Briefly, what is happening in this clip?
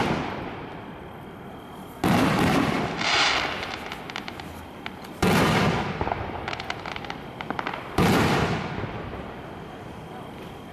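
Aerial firework shells bursting overhead.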